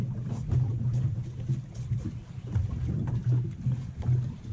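A boat engine idling with a steady low hum, with wind buffeting the microphone and small irregular slaps of water against the hull.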